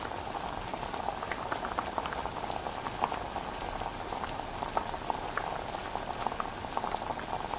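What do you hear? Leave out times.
Chilli bubbling as it cooks: a steady simmer with a constant scatter of small pops and plops from bursting bubbles.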